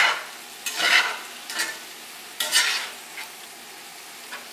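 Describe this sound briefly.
Ground bison, broccoli and onion sizzling in a cast iron skillet while a slotted spatula stirs and scrapes through them.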